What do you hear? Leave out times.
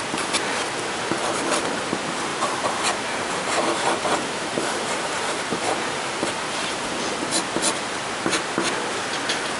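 A felt-tip pen scratching and rubbing on paper as lines are drawn, in short strokes with scattered light ticks.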